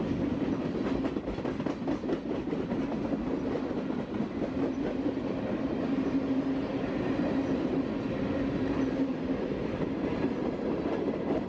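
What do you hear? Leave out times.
Freight cars (flatcars, a gondola, boxcars and tank cars) rolling past close by: a steady rumble of steel wheels on the rails, with repeated clicks as the wheels pass over the track.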